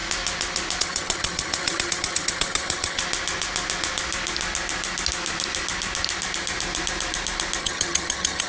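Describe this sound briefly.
Mini battery-powered 3-volt Tesla coil sparking: a rapid, even ticking of small spark snaps.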